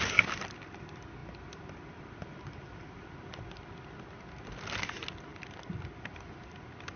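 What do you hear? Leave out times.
Paper leaflets rustling as they are handled.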